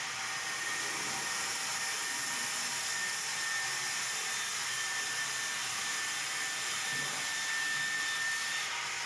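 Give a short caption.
Vertical band saw running and cutting sal wood planks: a loud, steady hiss.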